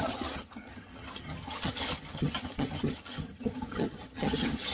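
Cardboard shoe boxes being handled and moved: a string of irregular knocks and thumps with rustling in between.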